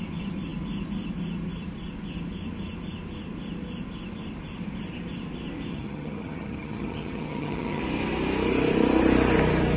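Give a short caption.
Road traffic: a steady low hum of vehicles, with a few passing by more loudly at intervals.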